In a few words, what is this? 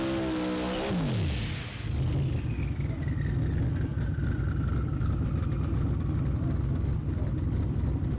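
race car engine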